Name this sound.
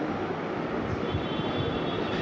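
background noise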